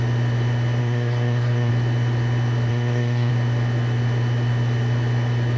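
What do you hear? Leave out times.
Steady low hum over an even hiss, unchanging throughout: background room noise of a machine or electrical hum.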